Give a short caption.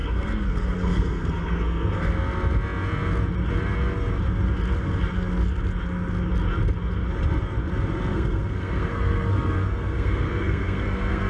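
Classic Mini Cooper S race car's four-cylinder engine running hard under racing load, heard from inside the cabin.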